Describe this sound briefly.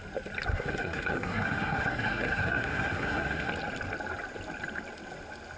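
Scuba diver breathing underwater through a regulator: a thin hissing inhale.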